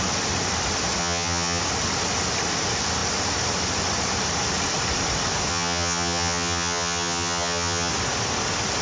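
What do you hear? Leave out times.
Shallow, clear creek flowing over a rocky bed and small riffles: a steady rush of running water.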